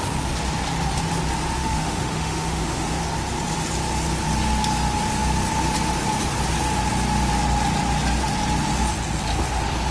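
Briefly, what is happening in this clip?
Go-kart running at speed around a track, heard from on board: a steady motor hum with one high steady tone and a low rumble of wind and track noise.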